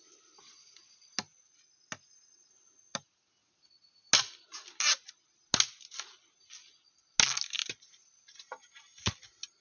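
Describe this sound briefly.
Machete chopping and splitting green bamboo poles: irregular sharp whacks and cracks, some longer and crackling as the bamboo splits, in runs with short pauses between them. A faint steady high whine runs underneath.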